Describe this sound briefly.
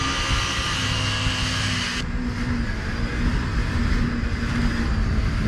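Jet ski engine pulling away.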